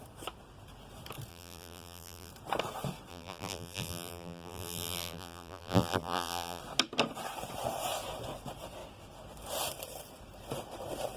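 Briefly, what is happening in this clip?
Protective release paper being peeled up from the extremely sticky glue of a diamond painting canvas, with the canvas sheet crinkling as it is bent back: irregular crackles, scrapes and tearing rustles.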